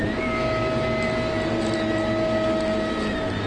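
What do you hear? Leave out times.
Shark upright vacuum cleaner running steadily on carpet, its motor whine held at an even pitch, with faint ticks of carpet powder and grit being sucked up.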